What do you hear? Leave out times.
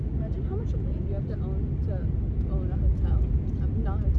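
Steady low rumble of an airliner's engines and cabin noise, heard from inside the cabin.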